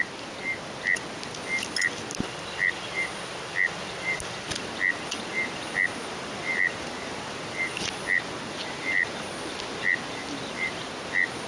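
A small animal calling in the bush: short whistle-like pips repeating about twice a second at uneven spacing, with a few faint clicks.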